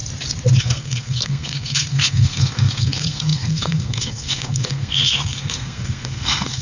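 Light clicks and crackles as leaf-wrapped parcels are laid onto a wire grill over a charcoal stove, with a faint low hum underneath.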